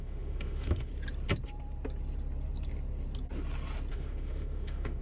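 Car engine running with a steady low rumble, heard from inside the cabin, with two short knocks about a second and one and a half seconds in.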